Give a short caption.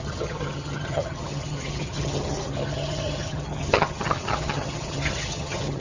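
Kitchen tap running steadily as a plastic blender jar is rinsed under it, water pouring into the jar and splashing in a stainless steel sink. A few sharp knocks stand out.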